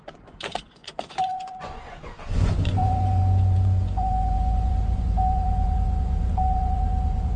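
Keys rattling at the ignition of a 2016 Chevrolet Silverado, then its engine starting about two and a half seconds in and settling into a steady idle. Over it, a dashboard warning chime sounds as a steady tone repeated about once a second.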